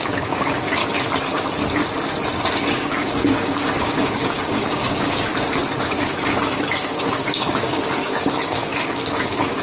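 Wooden spatula stirring thick tomato stew as it simmers in a frying pan: a steady wet bubbling and squelching, with a few sharp clicks.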